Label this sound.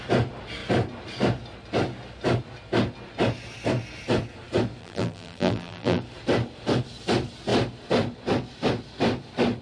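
steam locomotive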